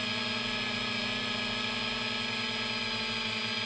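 DJI F330 quadcopter's electric motors and propellers whining steadily, picked up by a camera on the frame; the pitch dips slightly near the end as the throttle eases.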